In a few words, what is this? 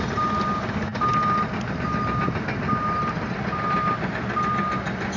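reversing alarm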